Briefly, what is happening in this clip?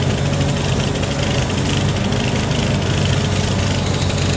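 Demolition excavator's engine running steadily under load, with occasional cracks and crunches of breaking wood as the house structure is torn apart.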